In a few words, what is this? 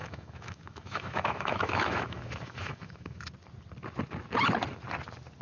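rustling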